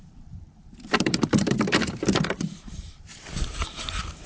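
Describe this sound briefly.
Handling noises in a plastic fishing kayak: bumps and scuffs against the hull and rustling of a waterproof jacket as a hand reaches for a small fish on the deck.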